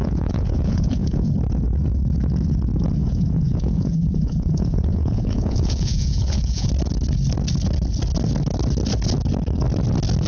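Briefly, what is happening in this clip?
Mountain bike rolling fast down a dirt trail, with heavy wind rumble on the microphone and frequent rattles and knocks from the bike bouncing over roots and ruts.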